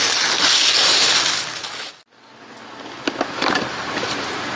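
Paper and plastic packaging rustling and crinkling as it is pulled off a boxed Prestigio gimbal. The rustling is loud for about two seconds, then cuts out. It comes back fainter, with a few sharp taps and crinkles as the box is handled.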